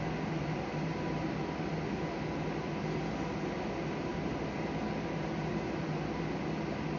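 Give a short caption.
Steady hum of ventilation or air conditioning: a constant noise with faint steady tones, unchanging throughout.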